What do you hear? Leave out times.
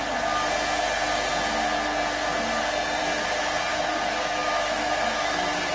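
Electric silver-polishing motor running steadily, a whirring hiss with a steady hum as the silver is buffed.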